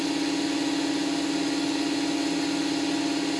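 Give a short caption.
3D printer running: its fans hum steadily.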